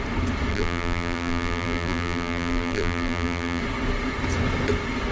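A few faint computer mouse clicks, spaced a second or two apart, over low room tone.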